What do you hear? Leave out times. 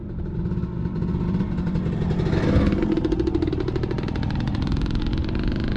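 4x4 vehicle driving slowly on a dirt trail: a steady low rumble of engine and tyres over dirt and gravel.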